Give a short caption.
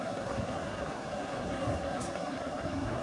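Metal lathe running while a twist drill held in the tailstock chuck bores into the spinning workpiece: a steady machine hum with constant tones.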